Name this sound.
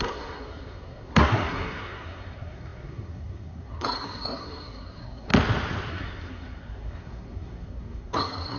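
basketball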